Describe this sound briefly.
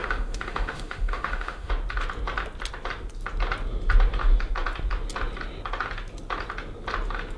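Footsteps crunching over broken glass and debris on a decayed floor: a dense, irregular run of small clicks and cracks.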